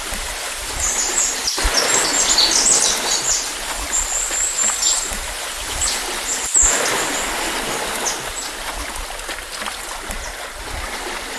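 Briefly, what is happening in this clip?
Sea water washing and lapping steadily, with short clusters of high bird chirps now and then.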